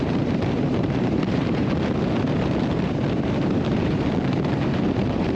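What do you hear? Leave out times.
Harley-Davidson Iron 883's air-cooled V-twin running through a Vance & Hines exhaust, held steady at a cruise of about 50 mph, with wind rushing over the microphone.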